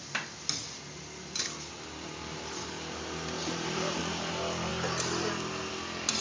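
Long metal spatula and tongs clinking and scraping against a steel wok as meat is stir-fried, with several sharp clinks near the start and the end. A low droning hum swells and fades through the middle.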